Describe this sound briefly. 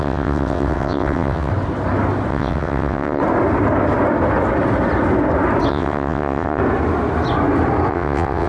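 Outdoor city-park ambience.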